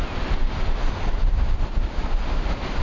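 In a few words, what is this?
ocean surf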